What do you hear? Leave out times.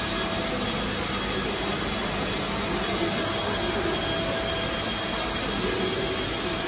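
Five-axis wood CNC router with its spindle running at 20,000 rpm, a steady whine over a hiss of machine noise as the axes move through a program.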